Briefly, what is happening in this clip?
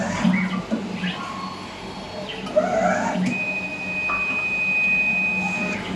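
Automatic wire stripping machine working on a thick shielded cable.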